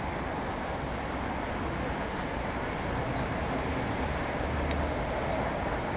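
Steady outdoor background noise with a fluctuating low rumble and no clear events; a faint click about four and a half seconds in.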